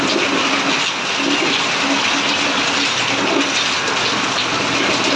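Heavy rain falling, with rainwater streaming down off a roof edge: a steady, even rush.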